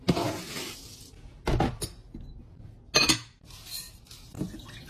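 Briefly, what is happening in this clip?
A series of kitchen handling knocks and clinks: glass bowls and dishes being set down and stacked on a countertop kitchen scale.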